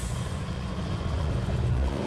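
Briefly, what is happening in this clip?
A semi truck's diesel engine running steadily while hooked to a pulling sled.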